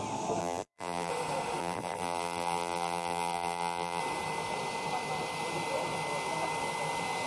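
Steam locomotive standing at rest, giving off a steady hiss of escaping steam.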